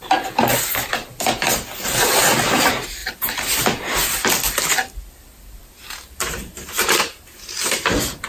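Paper and cardboard rustling and scraping as printed inserts and packaging are handled and pulled out of a cardboard box, with scattered light knocks. The rustling is busiest in the first half and thins to occasional taps later.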